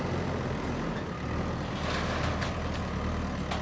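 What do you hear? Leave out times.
JCB 3DX backhoe loader's diesel engine running under work.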